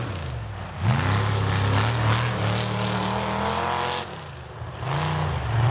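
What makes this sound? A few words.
truck engine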